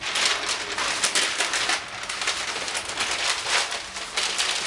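Tracing paper and crinkled blue transfer paper rustling and crackling as they are lifted and handled, in irregular bursts.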